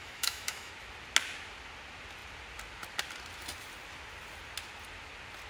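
Scattered sharp plastic clicks and snaps as the black plastic top cover of a lithium-ion battery module is unclipped and lifted off. The loudest snap comes about a second in.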